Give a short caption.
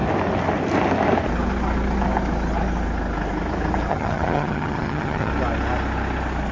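Mitsubishi Pajero engine running as it tows a boat trailer.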